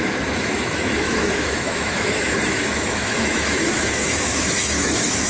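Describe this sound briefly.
Freight train of covered hopper wagons rolling past at speed: a steady rumble of wheels on rail.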